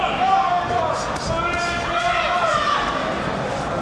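Ringside voices shouting over one another in a boxing hall, with a few sharp knocks of punches landing about a second in.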